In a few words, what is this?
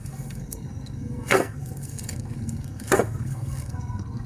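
threshing by hand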